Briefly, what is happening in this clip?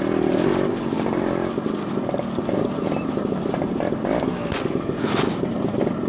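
Yamaha RX-series two-stroke single-cylinder motorcycle engine running at low speed, its pitch rising and falling as the throttle is worked through deep mud.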